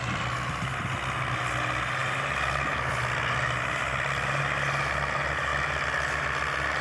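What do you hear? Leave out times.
Diesel engines of two Belarus 510 tractors working hard under load, hitched in tandem to pull a stuck, loaded sugarcane trolley.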